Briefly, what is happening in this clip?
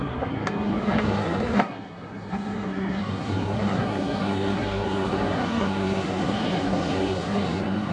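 Engines of snow-removal machinery, a loader-mounted snowblower and dump trucks, running steadily with street traffic.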